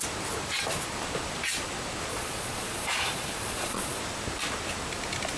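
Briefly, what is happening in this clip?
Kittens' claws scratching and scrabbling on cardboard as they climb and wrestle.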